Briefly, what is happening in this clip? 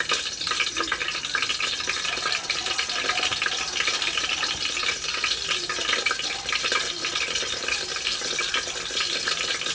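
Onion frying in hot oil in a rice cooker's inner pot: a steady dense sizzle and crackle of spattering oil.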